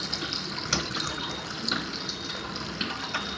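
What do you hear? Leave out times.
Thin stream of water from a water ionizer's outlet falling and splashing into a plastic funnel.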